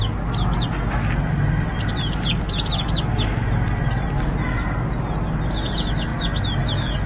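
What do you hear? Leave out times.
Young Aseel chicks peeping.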